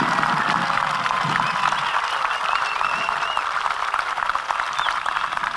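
Audience applauding, the clapping slowly thinning out and fading over the last few seconds.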